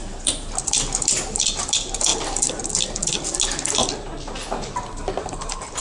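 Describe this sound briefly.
A sharp click.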